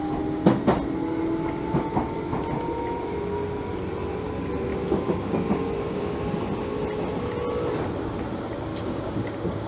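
Enshu Railway 1000-series electric train running, heard from inside the cab: a couple of rail-joint clicks near the start, and a motor whine that rises slowly as the train gathers speed, then cuts out about seven and a half seconds in, leaving the steady rumble of the wheels on the track.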